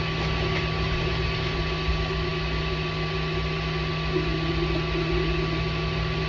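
A steady low hum with a thin, high steady tone above it, unchanging throughout.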